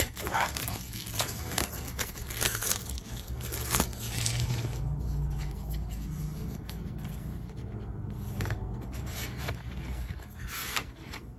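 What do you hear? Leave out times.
Crinkling, tearing and rustling of an album's packaging as it is unwrapped and handled.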